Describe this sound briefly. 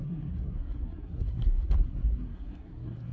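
Ram 1500 engine and stock factory exhaust heard from inside the cab with the windows up: a low drone that rises in pitch as the truck pulls away and drops back as it shifts.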